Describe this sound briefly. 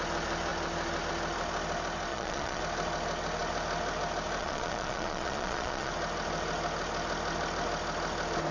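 Marine inboard diesel engine idling steadily, heard up close in the engine room.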